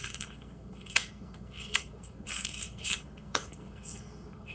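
Straight carving knife slicing thin facet cuts on the rim of a wooden spoon. It makes a series of faint, short shaving strokes with a few sharp ticks in between.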